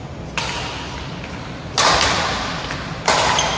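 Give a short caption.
Badminton rackets striking a shuttlecock in a rally.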